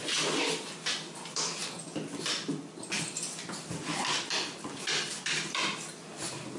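Two dogs play-fighting: a rapid, uneven string of short, sharp yips and snarls, more than a dozen over several seconds.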